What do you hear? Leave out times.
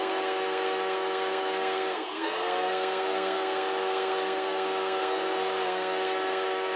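A motor or engine running steadily. Its pitch dips and recovers several times.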